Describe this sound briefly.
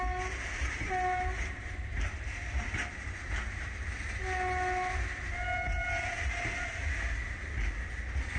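Loaded freight train's covered wagons rolling past: a steady low rumble with wheel clicks over the rail joints.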